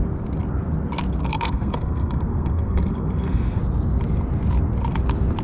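Sharp clicks and small crunching scrapes as a spinning lure's hooks are worked free of a pike's toothy jaw, in a cluster about a second in and again near the end, over a steady low rumble.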